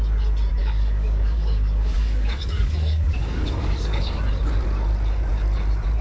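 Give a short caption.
Car engine running with a steady low rumble, with people talking around it.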